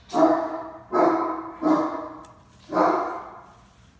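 A dog barking four times, each bark sharp at the start and fading, with uneven gaps between them.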